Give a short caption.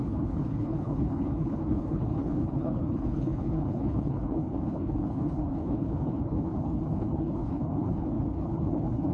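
Steady cabin noise inside a Boeing 737-800 in flight: a low, even rumble of its engines and the air rushing past the fuselage, unchanging throughout.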